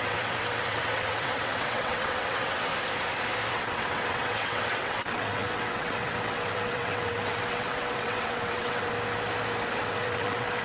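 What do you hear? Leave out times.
Log truck's diesel engine running steadily, under a constant hiss of road and running noise.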